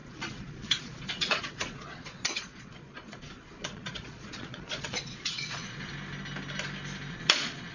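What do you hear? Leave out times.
Metal tooling being handled at a milling-drilling machine's spindle: a collet holder with an end mill and a drill chuck clinking, clicking and knocking irregularly, with a few sharper knocks. A steady low hum runs underneath.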